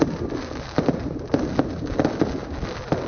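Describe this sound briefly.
Fireworks display.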